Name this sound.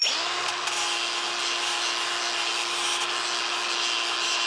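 angle grinder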